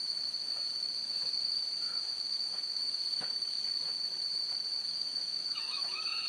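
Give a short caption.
Insects droning steadily in one unbroken high-pitched note.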